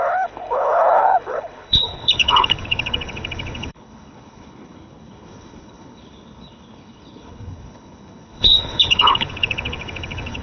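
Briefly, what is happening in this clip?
A run of short animal calls. Varied squeaky chirps come first.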